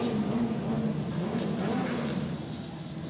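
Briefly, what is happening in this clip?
Superbike engine revved in a series of throttle blips, its pitch rising and falling several times, over the hubbub of a crowd.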